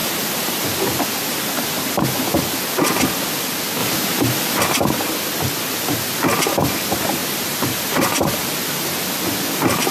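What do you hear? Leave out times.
Saito FA-72 four-stroke model aircraft engine, converted to spark ignition, being flipped over by hand at the propeller.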